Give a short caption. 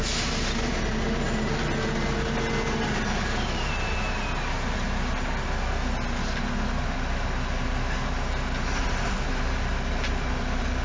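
Truck engine idling, heard from inside the cab as a steady low rumble.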